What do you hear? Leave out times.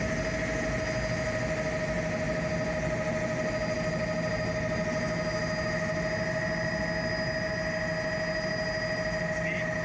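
Helicopter in steady cruising flight heard from inside the cabin: a constant engine and rotor drone with a steady high whine over it.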